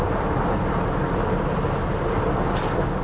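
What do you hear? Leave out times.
Scania R580 truck's V8 diesel engine running steadily at low revs while the truck manoeuvres.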